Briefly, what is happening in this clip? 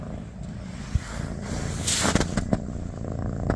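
British Shorthair cat purring steadily.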